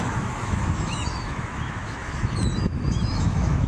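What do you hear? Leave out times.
A mixed flock of birds calling: many short, high chirps and sliding whistles scattered throughout, over a steady low background rumble.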